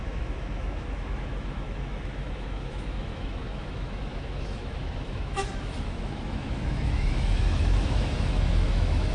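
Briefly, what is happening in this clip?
Double-decker city bus pulling away along a busy street.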